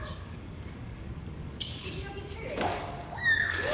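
Swimming-pool water splashing with children's voices, the splashing and a high child's shout getting louder about three and a half seconds in.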